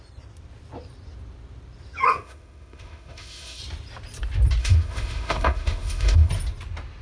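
A dog gives one short bark about one and a half seconds in. A few seconds later comes a run of knocks, clicks and thuds as paper cards are slid and a metal butter knife is set down on the tabletop.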